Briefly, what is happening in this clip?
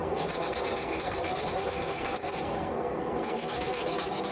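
Hand-held nail file rubbing back and forth over an acrylic nail in quick strokes, smoothing and buffing its surface after shaping. The strokes come in runs broken by three short pauses.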